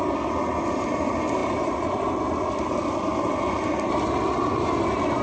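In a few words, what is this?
propane torch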